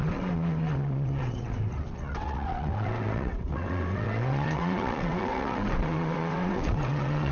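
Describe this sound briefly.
Renault Mégane N4 rally car engine heard from inside the cockpit at speed. Its revs hold steady.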